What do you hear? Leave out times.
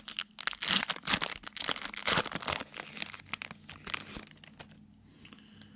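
A foil Prizm football card pack being torn open and crumpled.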